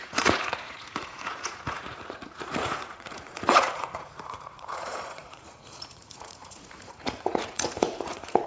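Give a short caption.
Handling-and-pouring sounds: a soft plastic pouch crinkling in the hands and small beads and sprinkles dropping onto slime in a glass tray.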